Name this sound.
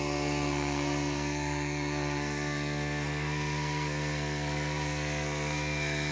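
brush cutter engine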